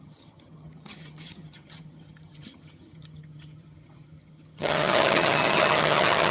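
RJ-660(A) banknote sorting machine feeding and counting a stack of notes: a loud, dense, even whirring riffle of paper that starts suddenly about four and a half seconds in and cuts off about three seconds later as the stack runs out. Before it, faint rustling of banknotes being handled.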